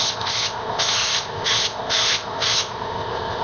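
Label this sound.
spray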